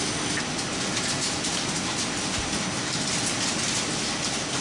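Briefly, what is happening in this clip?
Ducks in individual wire cages quacking.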